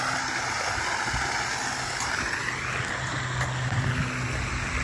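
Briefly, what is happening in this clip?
Water from a fountain jet splashing steadily into a round pool.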